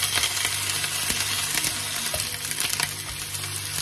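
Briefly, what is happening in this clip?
Lamb neck pieces sizzling in hot olive oil in a frying pan as they are seared.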